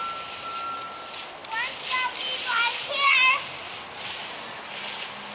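High young children's voices: a long held note, then a run of short sliding calls in the middle, the loudest part. Under them, the rustle and scrape of dry fallen leaves as small plastic toy rakes drag through them.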